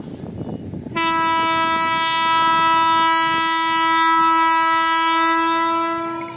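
Horn of a WAG-12B electric freight locomotive sounding one long, steady blast of about five seconds, starting about a second in, over the low rumble of the passing train.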